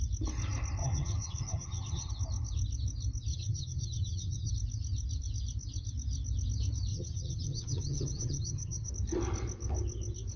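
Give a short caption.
Many small birds chirping in quick, dense calls, over a steady high insect trill.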